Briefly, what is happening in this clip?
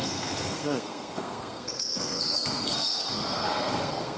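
Basketball game in a large gym: a ball bouncing on the hardwood court and players' voices echoing around the hall.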